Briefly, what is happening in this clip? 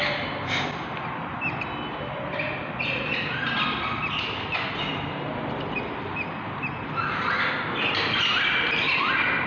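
Budgie parents and their days-old chicks chirping, in repeated short bursts of high squeaky calls: the chicks begging to be fed.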